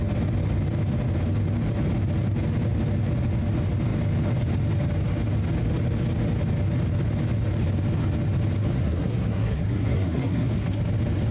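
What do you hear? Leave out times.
Boeing 777-300ER's GE90 turbofan engines and airflow heard inside the passenger cabin on approach: a steady, even rumble with a faint whine over it.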